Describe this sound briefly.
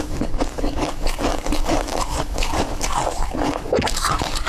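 Close-miked biting and chewing of a block of compacted freezer frost: dense, continuous crunching and crackling of the ice in the mouth.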